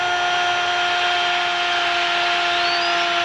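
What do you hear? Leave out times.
A TV football commentator's long, drawn-out goal call: one shouted vowel held on a single steady pitch, over the noise of a stadium crowd.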